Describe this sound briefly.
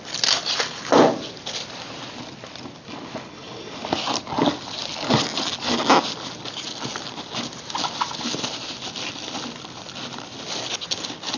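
Rustling and crinkling of roses and greenery being handled and worked into a floral arrangement.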